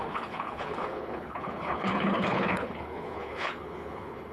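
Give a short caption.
Scattered metal clicks, knocks and rattles from a stripped Suzuki Bandit 1200 frame being handled and swung round on a rotating motorcycle lift stand.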